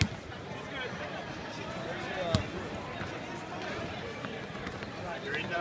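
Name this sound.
basketball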